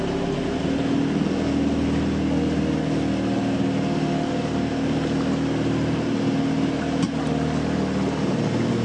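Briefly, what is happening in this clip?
A GRP cruiser's engine running steadily at cruising speed, heard inside a brick-lined canal tunnel.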